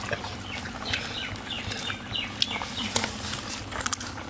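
Short bird calls, a run of brief falling chirps or clucks in the middle, amid scattered sharp clicks and taps.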